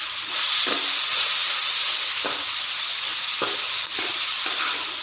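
Chopped onions, green chillies and curry leaves sizzling in oil in a kadai as they sauté, with a ladle scraping across the pan several times as they are stirred.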